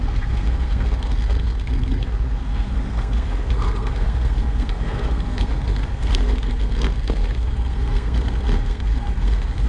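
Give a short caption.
Steady wind rushing over the microphone of a camera riding along on a road bicycle at speed, heaviest in the low rumble.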